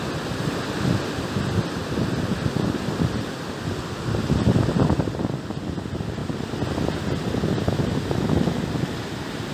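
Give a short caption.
Rushing water of mountain waterfalls and a rocky stream cascading over boulders, a loud steady roar.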